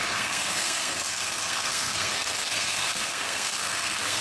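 Diced flank steak and onion sizzling in a hot nonstick skillet as a spatula stirs them, a steady frying hiss.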